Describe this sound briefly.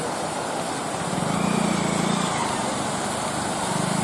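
Auto rickshaws and motorcycles driving through shallow floodwater: small engines running over a steady wash of splashing water.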